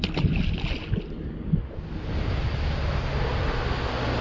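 Skeeter bass boat running at speed, with a steady rush of wind and water over the hull and a low drone beneath. The rush comes in about two seconds in, after a low rumble with a couple of sharp clicks.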